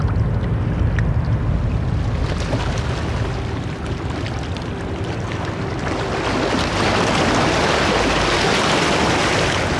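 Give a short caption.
Outdoor riverside ambience of traffic and water.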